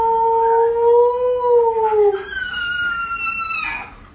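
Huskies howling: one long, steady howl, then a higher-pitched howl takes over about two and a half seconds in and stops shortly before the end.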